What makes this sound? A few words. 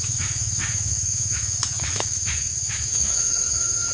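rooster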